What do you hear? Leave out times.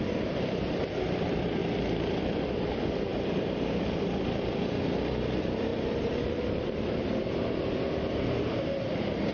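Go-kart engine heard on board at full race pace, its pitch rising on each straight and dropping as the driver lifts for the corners, over and over.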